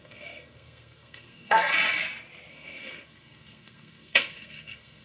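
Steel kitchen utensils clattering: a loud ringing metal clank about two seconds in and a sharp knock near the end, with faint clinks between.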